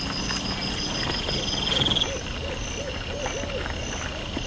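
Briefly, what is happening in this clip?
Night insects calling in an evenly repeating chorus.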